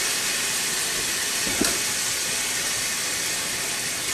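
Cubed ham and bacon frying in butter in a hot pan, a steady sizzle. One short, sharp click about two seconds in.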